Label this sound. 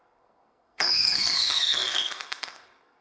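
Roman candle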